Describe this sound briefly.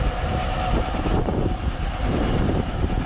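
Small farm tractor's engine running as it tows a wagon along, with the wagon knocking and rattling over the lane.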